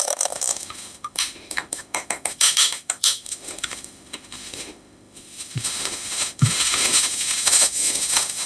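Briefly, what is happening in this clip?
Plastic cling wrap crinkling and rustling, with a utensil scraping soft butter out of a glass bowl, while the butter is wrapped and rolled into a log.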